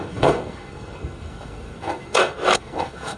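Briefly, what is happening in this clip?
Stiff paper model parts being handled and fitted by hand: a string of short dry taps and rubs.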